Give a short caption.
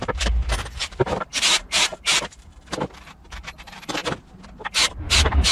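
Woodworking handling noise: wooden boards and tools knocked, scraped and set down in many short clacks, with a few heavier thumps.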